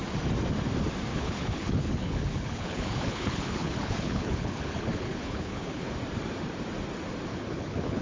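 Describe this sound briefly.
Sea surf breaking and washing over black volcanic rocks, a continuous rush of white water, with wind buffeting the microphone in uneven low rumbles.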